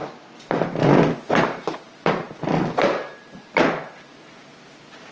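Kitchen handling sounds while fitting pastry into a metal tart pan: about six sharp knocks of the pan and a wooden board against a stainless-steel counter, with rubbing and scraping between them. The knocks end about three and a half seconds in.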